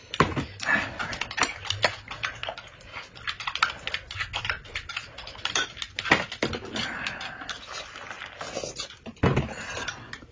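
Metal spoons clinking against glass mugs as drinks are stirred: many short, irregular clinks. Near the start comes a stream of hot water poured from an electric kettle into a glass.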